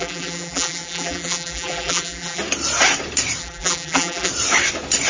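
Metal spoon stirring and scraping lentils and mustard and cumin seeds around a steel kadhai, with irregular clinks and scrapes over the sizzle of hot oil, as the dal fries until lightly browned.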